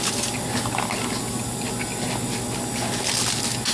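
A few short clicks and crinkles from foil and a styrofoam takeout container being handled, over a steady low hum.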